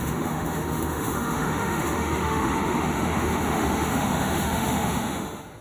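Combine harvester running steadily: a low engine drone under a broad rush of machinery noise, cutting off suddenly near the end.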